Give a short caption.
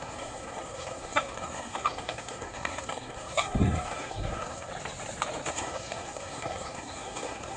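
Many caged laying hens clucking and murmuring together in a steady chatter.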